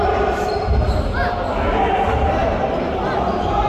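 Indoor volleyball rally: sneakers squeaking on the hall's court floor a couple of times, under a steady din of players' and spectators' voices echoing in the sports hall.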